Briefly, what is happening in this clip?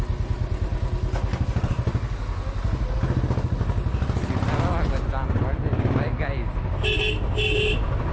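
Royal Enfield motorcycle engine running with a steady low pulse while riding slowly in traffic.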